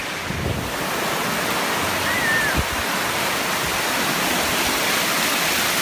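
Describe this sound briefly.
Ocean surf breaking at the shoreline, a steady rush of waves and foam washing up the beach.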